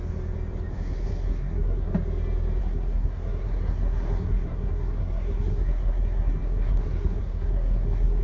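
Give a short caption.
Boat engine running steadily, a low rumble with a constant hum.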